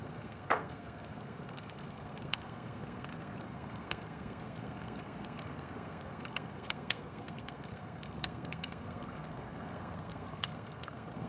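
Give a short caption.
Wood fire crackling in a fireplace: a steady low hiss of burning logs with irregular sharp pops and snaps.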